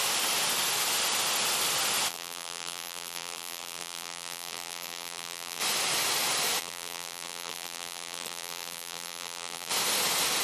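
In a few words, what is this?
waterfall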